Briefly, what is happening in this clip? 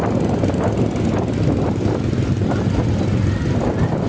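Motorcycle engines running in moving street traffic, a steady low rumble with road and wind noise.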